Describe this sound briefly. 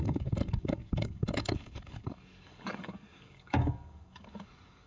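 White PVC pipe and fittings being handled and fitted.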